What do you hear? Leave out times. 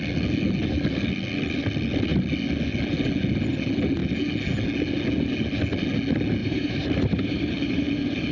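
Riding noise of a mountain bike on a dirt singletrack picked up by a bike- or rider-mounted action camera: steady rumble and rattle with wind on the microphone, broken by a few sharp knocks from bumps.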